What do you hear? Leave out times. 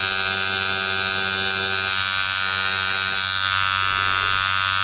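Deki Irons Sensei rotary tattoo machine buzzing steadily as its needle works ink into practice skin.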